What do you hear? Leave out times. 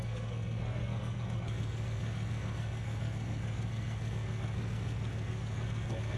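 Bugatti Veyron's W16 engine idling, a loud, steady low hum that does not change pitch.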